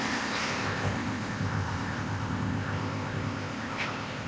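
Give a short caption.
Steady low hum from an articulated tram's onboard equipment as it stands at a stop.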